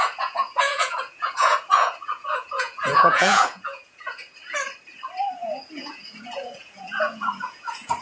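A chicken calling in repeated loud, harsh bursts while a person holds it in their hands. The loudest calls come about three and a half seconds in and again near the end.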